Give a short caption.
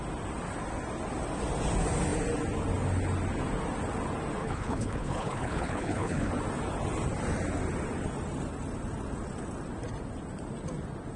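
Road traffic on a multi-lane road: a steady rush of car tyres and engines, swelling each time vehicles pass close by, several times over.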